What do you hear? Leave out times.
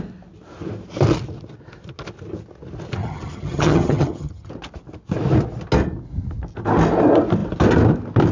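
Fishing gear being handled and packed into a hard plastic tackle box: repeated knocks, clunks and rattles of plastic, with rustling in between.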